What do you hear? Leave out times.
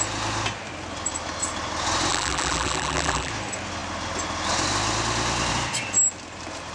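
A heavy military vehicle's diesel engine running, its low rumble swelling and easing at times.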